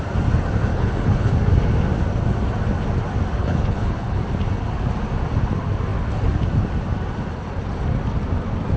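Wind buffeting the microphone of a moving bicycle, a low rumble over street noise, swelling briefly near the end, when a single sharp click sounds.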